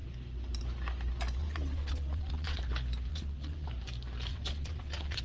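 Footsteps on a hard floor: light, irregular clicks and taps over a steady low hum.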